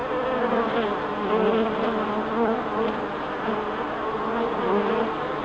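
Honey bees buzzing around an open hive and a lifted brood frame: a faint, steady hum whose pitch wavers as the bees fly.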